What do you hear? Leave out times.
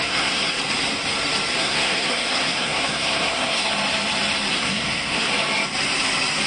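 Large vertical band saw cutting lengthwise through a thick pine beam: a steady, even hiss of the blade in the wood.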